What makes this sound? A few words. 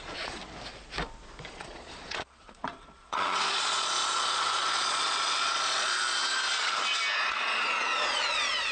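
circular saw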